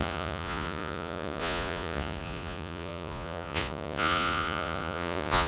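Cable pulley machine worked through tricep pushdown reps, with a swell of noise about every two and a half seconds, over steady gym background noise. A couple of sharp metallic clinks come late on.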